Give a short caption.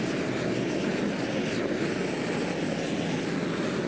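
Unlimited racing hydroplane's gas-turbine engine: a high whistling whine that comes in suddenly and climbs in pitch, swelling into a loud, even rushing roar as the boat runs past.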